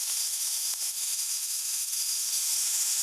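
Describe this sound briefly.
Pieces of fried tuna with skin-on garlic and onion sizzling in hot oil in a stainless steel pan: a steady hiss throughout.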